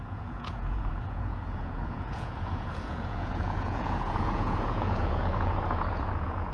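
A road vehicle passing by: a low rumble with a broad rush of noise that builds to a peak about four to six seconds in, then eases off.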